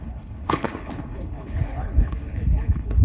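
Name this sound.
tennis ball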